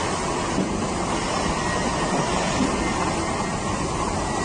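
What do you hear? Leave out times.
Rotary milking parlour machinery running.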